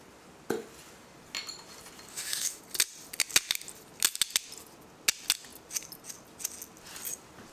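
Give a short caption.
Rock salt ground from a clear hand grinder into a stainless steel mixing bowl.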